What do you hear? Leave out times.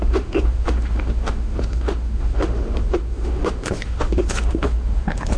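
Close-up crunching and chewing of crushed pink ice dusted with milk powder: a dense, continuous run of crackly bites.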